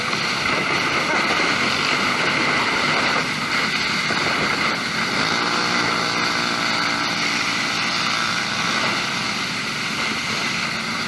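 An engine running amid wind noise on the microphone. About five and a half seconds in its pitch rises and holds for a few seconds, then sinks back into the noise.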